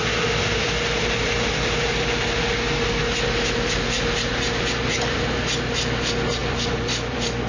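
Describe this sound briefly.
Woodshop power machinery running steadily with a hum and hiss just after a radial arm saw crosscut, fading slightly.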